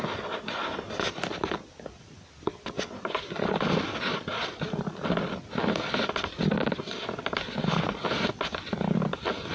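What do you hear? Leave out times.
A stomach gurgling and growling.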